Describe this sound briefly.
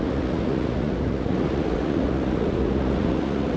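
Steady rush of ocean surf breaking and foaming over rocks, with wind rumbling on the microphone.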